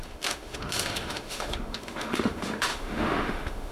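Foil trading-card pack wrapper being torn and crinkled by hand, a run of scattered sharp crackles and clicks.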